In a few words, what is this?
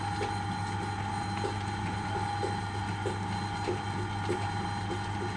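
potter's wheel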